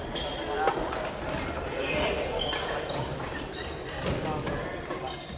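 Badminton rackets striking shuttlecocks, a string of sharp smacks at irregular intervals from several courts, echoing in a large sports hall, with brief sneaker squeaks on the wooden floor.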